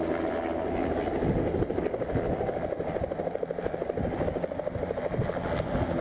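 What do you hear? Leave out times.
Bell 206 JetRanger-type helicopter running, its two-bladed main rotor beating rapidly over the turbine.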